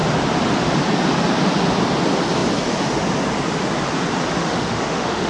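Fast mountain stream rushing over rocks: a steady, even rush of water.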